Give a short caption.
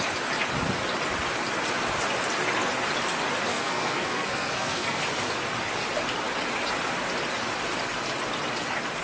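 Heavy rain falling steadily, an even, dense patter of drops.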